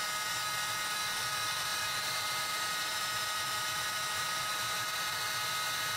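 Heat embossing tool running steadily, its small fan motor giving a constant-pitched whir with airy hiss, as it melts embossing powder on a stamped image.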